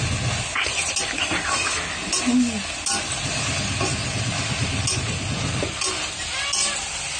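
Leafy greens sizzling in a metal kadai while a long-handled steel spatula stirs them, its strokes scraping and clinking against the pan about eight times, the loudest about three seconds in.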